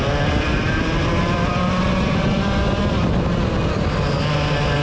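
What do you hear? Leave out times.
Vortex ROK VLR 100cc two-stroke kart engine running hard under the driver.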